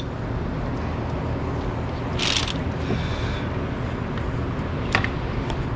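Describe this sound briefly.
Hand ratchet clicking in short, irregular runs while tightening the 10 mm bolts of a thermostat housing, with a few louder metal clinks of the tool against the bolts and housing.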